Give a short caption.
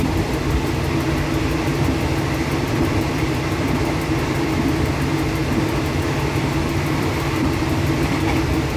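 Diesel express train running at close to 100 km/h, heard from inside the driver's cab: a steady engine drone over the rumble of wheels on the rails.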